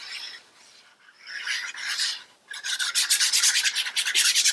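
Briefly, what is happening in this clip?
An ink pad rubbed along the edges of designer paper, with paper being handled: many short scraping rubs and taps.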